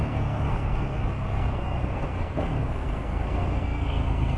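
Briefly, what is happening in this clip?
2017 KTM Super Duke GT's V-twin engine running under way with steady wind rush.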